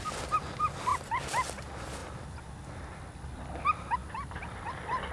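A dog whimpering in short, high-pitched yips, each rising then falling in pitch. They come in two runs of five or six, about three a second, with a pause of about two seconds between the runs.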